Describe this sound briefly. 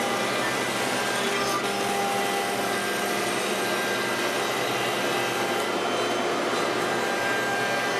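CNC router spindle with a wide surfacing bit planing wooden boards flat inside a dust-collection shoe.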